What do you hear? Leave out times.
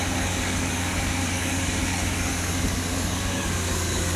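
Diesel engines of a Komatsu PC200 excavator and a loaded hardtop pickup running steadily as both crawl through deep mud, with a strong low hum.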